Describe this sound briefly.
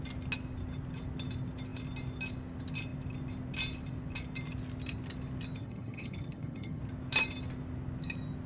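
Metal clinks and rattles of a steel mounting bracket and small bolts being handled and tried against a truck APU's exhaust pipe, in scattered short strikes.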